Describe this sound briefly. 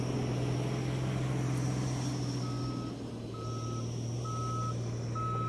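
Shantui SD16L crawler bulldozer's diesel engine working under load as the machine drives during a ground test after a transmission replacement.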